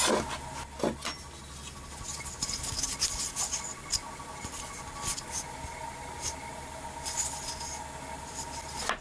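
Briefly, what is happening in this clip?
Handling noise from a steel hand saw blade and a wooden saw handle being picked up, turned over and set down on a wooden tabletop: scattered light metallic clinks and taps with a few brief scraping rubs. A faint steady hum runs underneath.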